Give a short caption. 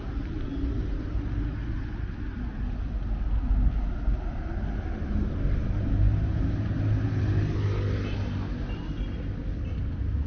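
City street traffic: a steady rumble of road vehicles.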